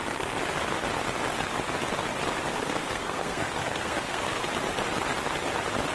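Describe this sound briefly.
Heavy rain falling steadily: a loud, even hiss of drops on surfaces that stays constant throughout.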